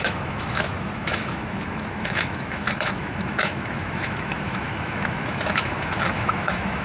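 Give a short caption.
Blue Bay Shepherd dog chewing a raw rabbit rib cage, its teeth cracking the bones in sharp, irregular crunches.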